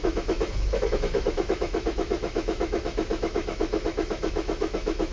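Sprinter common-rail diesel engine being cranked by its starter motor in a steady, even rhythm without firing, because the camshaft position sensor is unplugged to disable starting.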